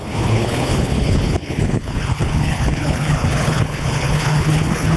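Hexacopter's six brushless motors and propellers running on the ground: a steady droning hum over a rushing noise of propeller wash.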